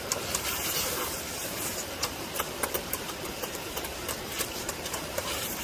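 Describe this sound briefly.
Close-up eating sounds of people gnawing and chewing braised pork legs: irregular wet smacks and clicks of lips, teeth and meat. A short falling 'mmm' of appreciation opens it.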